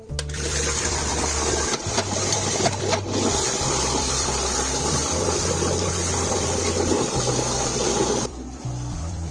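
Milk and broken chocolate pieces churned and frothed in a large pot: a loud, continuous splashing and sloshing that stops suddenly near the end. A softer pouring of milk follows.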